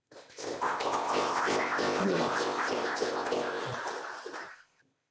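Audience applause: a dense patter of many hands clapping that starts just after the beginning, holds steady, and dies away about five seconds in.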